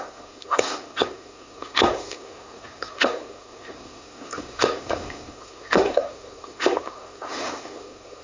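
Border collie giving short, sharp barks and huffs, roughly one every second with a few longer gaps; the first, right at the start, is the loudest.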